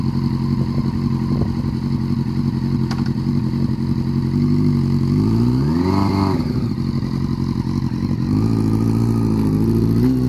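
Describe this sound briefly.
1999 Yamaha YZF-R6's 600 cc inline-four engine being started.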